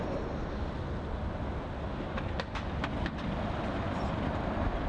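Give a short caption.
City street traffic: buses and other road vehicles passing at close range, tyres and engines.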